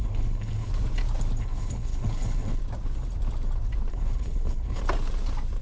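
Road noise inside a car's cabin while it drives along a bumpy dirt road: a steady low rumble of tyres and engine, with a few light knocks and rattles as it goes over ruts.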